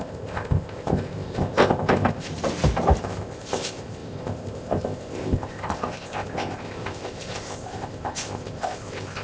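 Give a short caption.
Barn stall sounds: scattered knocks, clicks and rustles over a steady low hum.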